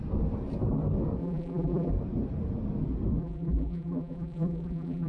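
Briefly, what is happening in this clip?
Monsoon thunder rolling.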